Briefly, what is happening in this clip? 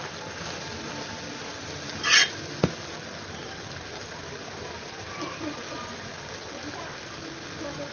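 Burger bun toasting in oil on a flat tawa griddle, a steady sizzle.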